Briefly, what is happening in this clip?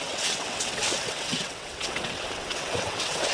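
Water splashing and sloshing as a herd of African elephants rolls and wades in a shallow waterhole, with frequent irregular louder splashes.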